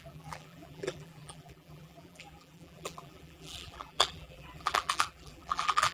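Teeth biting and crunching through hard lumps of unshaped nakumatt clay, making sharp irregular cracks. The cracks come in quick clusters near the end.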